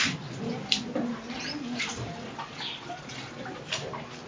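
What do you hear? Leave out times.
Small birds chirping now and then in short, quick calls, over faint knocks and shuffles of household activity.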